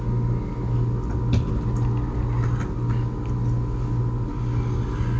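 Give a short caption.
Felt-tip marker strokes scratching faintly on paper, with a few light clicks.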